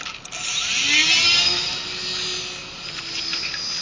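Electric motor and propeller of a hand-launched Bixler RC plane spinning up with a whine that rises in pitch about half a second in, then running steadily and fading slightly as the plane flies off.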